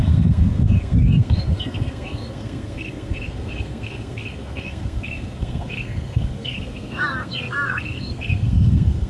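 Birds calling: a run of short high chirps repeated about three times a second, with two lower, harsher calls about half a second apart late on. Low irregular rumbling noise sits underneath near the start and end.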